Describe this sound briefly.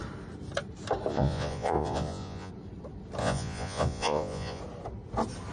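Old suspension damper being worked loose and pulled out of a Hoover Vision HD washing machine: irregular clicks, knocks and scraping of plastic parts.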